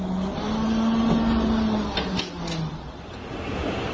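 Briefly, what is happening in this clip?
Tornado wind rushing past a window.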